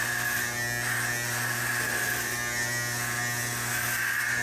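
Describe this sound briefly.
Corded electric hair clippers buzzing steadily as they shave hair off a head, with a few sharp knocks.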